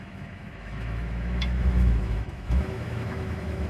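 A 1958 Ford Fairlane 500's 352 cubic-inch V8 running, heard from inside the cabin as a low rumble. It builds from about a second in and eases off just before three seconds.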